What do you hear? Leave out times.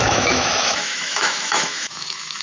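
Food sizzling and frying in hot oil in a frying pan, with stirring, as chopped garlic goes into the pan. It comes as a series of short clips that start and stop abruptly.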